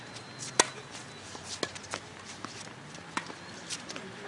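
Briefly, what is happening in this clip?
Tennis rallies on a hard court.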